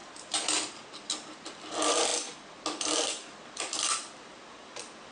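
Plastic parts of a small transforming toy car clicking and snapping as it is folded back into car mode by hand, with a short scraping rub about two seconds in. A few more sharp clicks follow about three and four seconds in.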